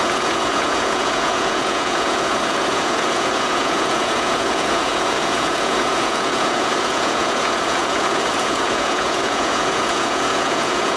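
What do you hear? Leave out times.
Steady mechanical running noise with a constant hum and no breaks, the sound of a film projector running while silent footage plays.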